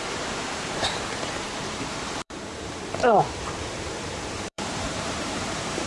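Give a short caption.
Steady rushing of a rocky jungle river, a constant even hiss.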